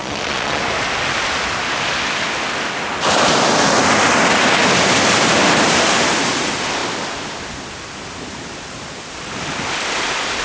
Soundscapes > Nature
beach-day-medium waves-medium wind 1
Recorded on a semi-quiet beach on a sunny winter day. There's a road nearby, a bit of traffic might be heard.
beach, ocean, shore, waves, wind